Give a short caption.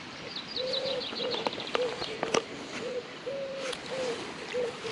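A pigeon cooing a run of about ten short low notes.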